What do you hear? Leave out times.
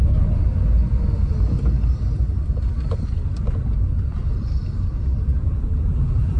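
Steady low rumble of a car's engine and tyres heard from inside the cabin while driving.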